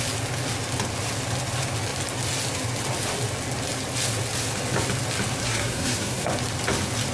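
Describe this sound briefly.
Fried rice sizzling in a nonstick pan as a spatula stirs and turns it. The spatula scrapes through the rice and gives a few sharp taps against the pan.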